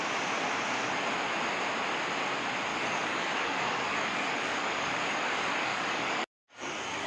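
Heavy rain falling in a steady, loud hiss, with a brief cut-out about six seconds in.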